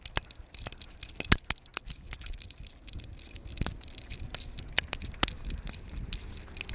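Collar-mounted webcam rattling and rubbing against the dog's collar as the dog moves, an irregular run of sharp clicks and crackles, several a second, over a low rumble of handling noise.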